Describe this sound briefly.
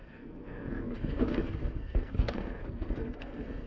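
Mountain bike riding down a rocky dirt singletrack: tyres rolling over dirt and stones with a steady rumble, and the bike rattling.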